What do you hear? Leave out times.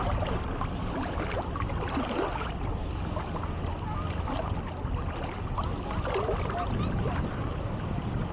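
Beach ambience: a steady low rumble of wind on the microphone, with scattered snatches of people's voices.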